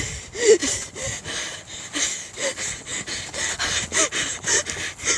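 A person breathing hard and panting close to the microphone, out of breath after running, with short gasping breaths about twice a second.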